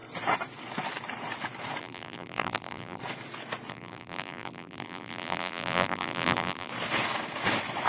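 Thin clear plastic bag crinkling and rustling as it is handled and pulled open, with small crackles throughout. It gets louder about two thirds of the way through.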